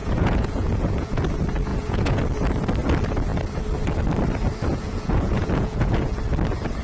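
A passenger train running at speed, heard from on board: the rumble and clatter of its wheels on the rails under heavy wind buffeting the microphone.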